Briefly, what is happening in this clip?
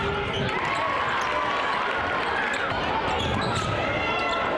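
Basketball game play on a hardwood gym court: the ball bouncing as it is dribbled, with a crowd's voices and shouts going on throughout.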